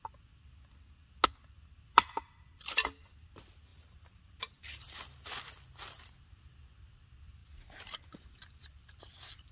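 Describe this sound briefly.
Hatchet chopping and splitting a dry piece of 2x4 lumber into kindling: sharp wooden knocks at irregular intervals.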